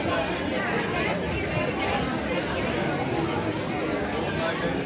Speech > Conversation / Crowd
Dutch walla busy intern small hall
iPhone 6 stereo recording of Dutch crowd.